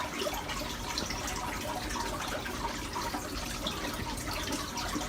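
Aquarium air bubbler running: a steady stream of air bubbles rising and popping at the water surface, with small irregular water ticks and splashes.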